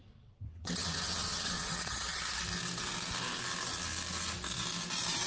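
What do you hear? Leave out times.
MIG welding arc crackling and hissing steadily.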